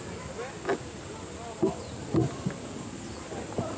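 A few short, faint knocks, the loudest about two and a half seconds in, over a quiet outdoor background with a steady high thin whine.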